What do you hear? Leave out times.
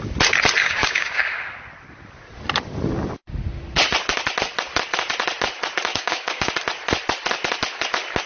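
Ruger 10/22 semi-automatic .22 LR rifle in an AR-15-style chassis being fired in quick strings of sharp shots.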